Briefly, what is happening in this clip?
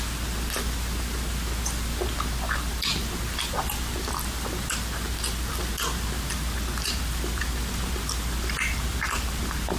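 A person chewing roast chicken close to the microphone.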